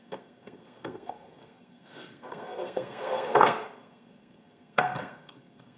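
Glass blender jar handled on its base: a few light clicks, then a scraping rattle that swells to its loudest about three and a half seconds in as the jar is lifted off, and a single sharp knock about five seconds in.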